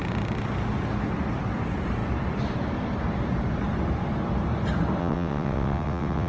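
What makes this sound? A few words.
laser welder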